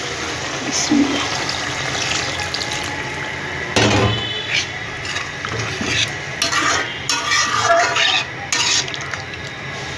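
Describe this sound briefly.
Metal spatula stirring and scraping chicken curry in a wok-shaped pan as water goes in over the hot masala, with a steady sizzle underneath.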